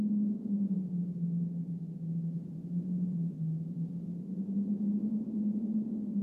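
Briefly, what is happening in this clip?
Low, dark drone of a horror trailer score.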